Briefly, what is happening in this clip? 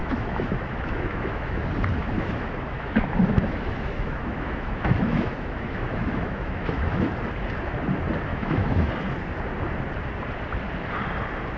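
River current rushing and slapping around a kayak's hull through a choppy riffle, with splashes from paddle strokes now and then.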